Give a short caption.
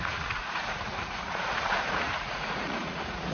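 Wind rushing over a GoPro's microphone during a ski descent, with skis hissing and scraping over groomed snow.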